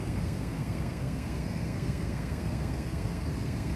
Soundscapes > Nature
Waterfall Cheddar Gorge
The sound of a waterfall running in Cheddar Gorge, Somerset, UK h20 water
cheddar, gorge, hydrogen, water, waterfall